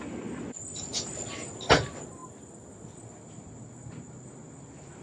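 Small handling knocks and one sharp click about two seconds in as screws are run into the side of a plastic LED taillight housing, then a steady high chirring of crickets in the background.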